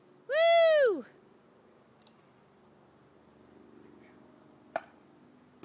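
A person's high whooping "woo!" about half a second in, rising and falling in pitch, over the faint steady hum of a honeybee swarm. A single sharp knock about four and a half seconds in.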